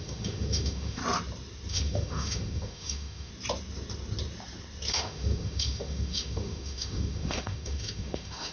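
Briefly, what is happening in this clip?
Small knife clicks and taps as tomatoes are cut by hand over a steel bowl: scattered, irregular ticks.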